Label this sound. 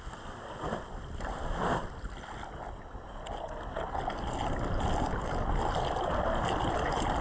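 boat wake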